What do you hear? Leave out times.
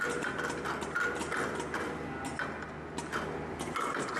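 Chicken-feet weight-sorting machine running.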